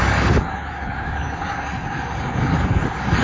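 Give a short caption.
John Deere 2950 tractor's six-cylinder diesel engine running.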